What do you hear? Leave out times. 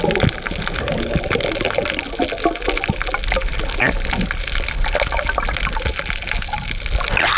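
Sea water sloshing and gurgling around a camera at the surface and underwater.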